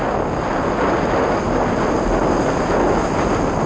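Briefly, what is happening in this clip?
Steady rush of wind buffeting a windsurf mast-top camera's microphone while the board sails across the water.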